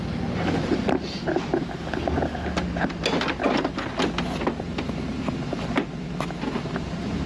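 Irregular sharp clicks and knocks of a plastic front grille being handled and pressed into its clips on a car's front end, over a steady low hum.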